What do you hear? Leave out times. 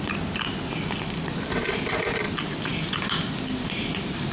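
A kitten crunching and chewing dry kibble close up, in irregular crunches with short pauses between them.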